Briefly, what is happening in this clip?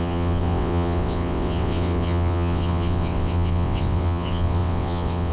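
Scattered short, faint chirps and ticks from caged canaries, over a steady low hum and a thin, steady high whine.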